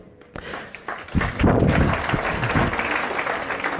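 A congregation applauding, with voices saying "amen" about one and a half seconds in.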